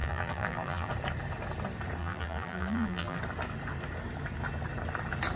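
Pot of sinigang (salmon in sour broth) bubbling at a steady simmer, with fine crackling. There is a single sharp click about five and a half seconds in, and the sound cuts off suddenly near the end.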